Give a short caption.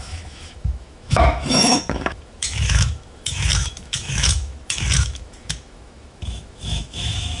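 Food being cut on a wooden cutting board: a string of sharp knocks.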